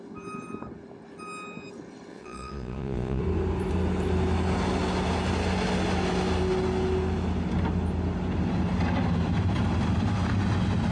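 Case SV340 skid steer: its backup alarm beeps four times, evenly spaced, then its diesel engine comes in loud and close and runs steadily as the machine drives over the fill.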